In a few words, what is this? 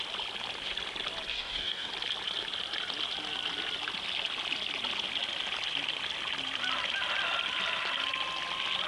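farm bird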